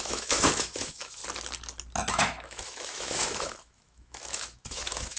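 Packaging crinkling and rustling loudly as a mailed package is handled and opened by hand, dying down about four seconds in before a few more rustles.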